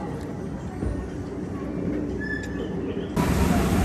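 Low restaurant background noise, then about three seconds in an abrupt switch to much louder, steady street noise of a municipal street-sweeper truck running close by.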